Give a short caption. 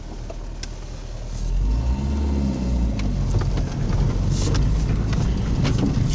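Inside a Škoda Felicia, the engine idles.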